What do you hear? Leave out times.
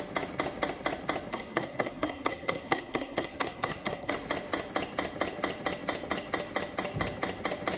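Small walking-beam Stirling engine running, its flywheel and linkage clicking in a fast, steady rhythm.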